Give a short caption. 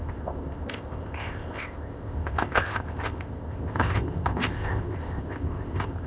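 Close-up eating sounds: chewing and biting, with sharp clicks and scrapes of a metal spoon and fork working food in a paper lunch box.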